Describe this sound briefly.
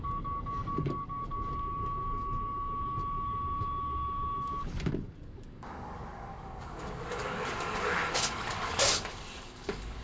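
Road noise from a heavy truck and cars driving on a test track, with scattered sharp clicks and knocks.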